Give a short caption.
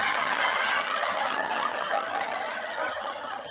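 Audience laughing, swelling at once and slowly dying away.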